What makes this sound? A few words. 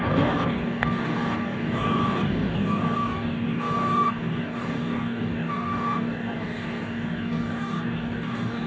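backup alarm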